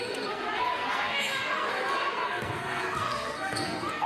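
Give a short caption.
Indoor basketball game: a basketball dribbled and bouncing on a hardwood gym floor, with players, bench and spectators calling and shouting, all echoing in the hall.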